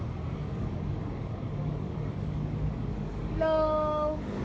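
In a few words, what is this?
traffic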